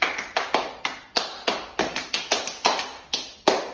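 Quick hand claps and palm-to-palm slaps of a three-person clapping-handshake routine, about four to five a second in an uneven rhythm.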